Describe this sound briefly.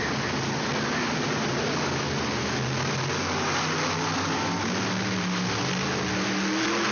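Big engines running loud and steady, their pitch rising and falling as they rev, over a constant din of crowd voices echoing in a stadium.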